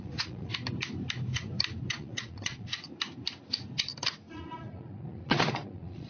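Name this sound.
metal parts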